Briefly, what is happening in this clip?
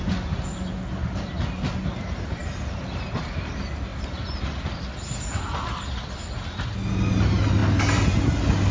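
Class 483 electric train (ex-London Underground 1938 tube stock) pulling away: steady motor whine and a few clicks of wheels over rail joints, fading as it recedes into the distance.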